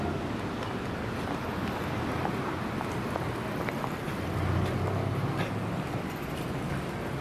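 Street ambience with road traffic: a steady wash of vehicle noise, with a low engine rumble that swells as a vehicle passes about four and a half seconds in.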